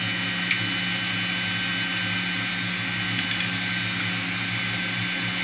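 Steady hum of the running centrifugal water pump and chiller plant machinery, a constant low drone with a faint high whine, with a few light clicks from handling the strainer housing.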